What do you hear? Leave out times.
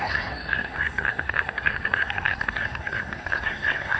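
Frogs trilling in long, fast-pulsed bouts at one steady pitch, several voices overlapping.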